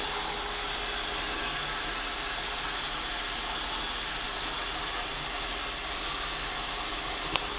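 Water running steadily into a bathtub, an even rushing hiss, with a couple of light knocks near the end.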